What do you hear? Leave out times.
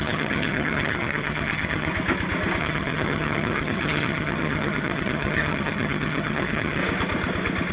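A small engine running steadily at an even speed, with a fast regular beat and a constant low hum.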